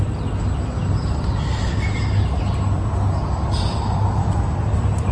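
Outdoor ambience: a steady low rumble with a few short bird chirps, about one and a half and three and a half seconds in.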